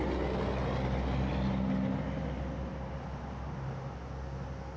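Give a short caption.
Diesel semi-truck engines and road traffic passing at speed.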